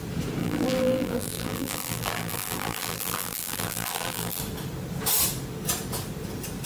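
Scattered short scrapes, clicks and rustles of food containers and utensils being handled at a kitchen counter while a fruit and yogurt bowl is put together, busiest from about one and a half seconds in.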